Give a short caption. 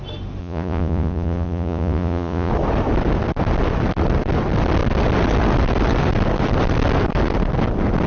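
Honda Vario 125 scooter's single-cylinder engine rising in pitch as it pulls away.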